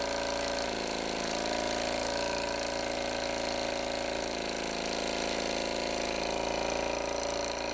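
Circa-1929 model steam boat engine, fired by an alcohol burner, running steadily at speed with a constant pitch; the sound dips briefly near the end.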